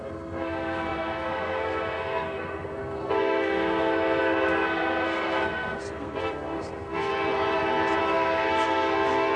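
Nathan Airchime K-5LA five-chime air horn (K-5LAR24) sounding its chord in a series of long blasts. The chord fills out about a third of the way in, and there are a short dip past halfway and a short blast near the end.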